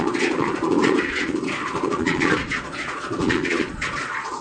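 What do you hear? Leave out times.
White Westinghouse clothes dryer running, its drum turning with an irregular rattling, scraping noise over a low rumble and a faint steady hum. The owner has put the noise down to the drum bearing, though he also suspects a support wheel he mounted inside to hold the drum.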